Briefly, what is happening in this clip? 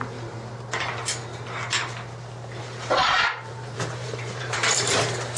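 Several short rattles and knocks.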